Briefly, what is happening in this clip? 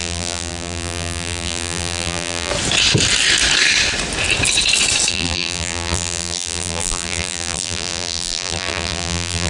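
Go stones clicking on a wooden board and clattering against one another as players handle them.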